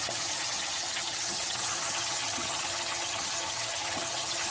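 Sliced onions sizzling in hot oil in a kadhai along with bay leaf and green chillies: a steady frying hiss with a few faint pops.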